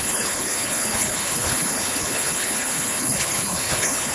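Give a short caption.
1965 Bobst 1260E flatbed die cutter running at speed: a steady mechanical clatter under a high hiss.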